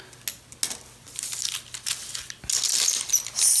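Plastic pen packaging crinkling with faint light clicks as pens and their packs are handled. The crinkling grows louder for about a second near the end.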